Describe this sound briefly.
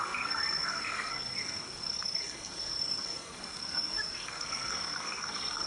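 Dawn chorus: a steady high insect trill pulsing throughout.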